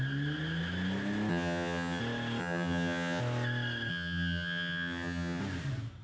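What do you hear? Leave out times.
Holden VN Commodore wagon's 3.8-litre Buick V6 doing a burnout on a line lock, the rear tyres spinning and squealing.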